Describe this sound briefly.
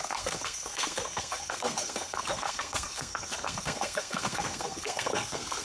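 A horse's hooves clopping on the stones of a shallow creek bed and splashing through the water, a quick, irregular run of knocks.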